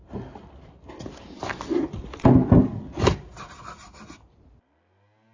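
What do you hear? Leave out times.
Wooden drawers of a circa-1900 apothecary cabinet being slid into and out of their cubby holes.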